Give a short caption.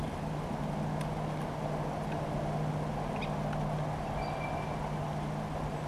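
Small birds at a sunflower-seed feeder: scattered small clicks and taps of birds landing, hopping and pecking among the seed shells.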